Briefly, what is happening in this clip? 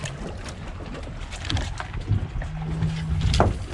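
Striped bass splashing at the side of a boat as it is lifted out of the water, over low boat rumble and wind on the microphone.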